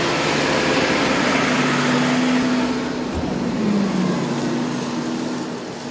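Tiller ladder fire truck driving by, its diesel engine running with a steady low drone. The engine note drops in pitch just after a short click about three and a half seconds in, and the sound fades near the end.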